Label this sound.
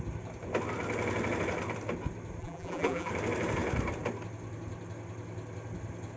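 sewing machine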